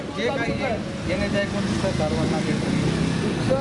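Several men talking over one another, with the low, steady running of idling truck engines underneath.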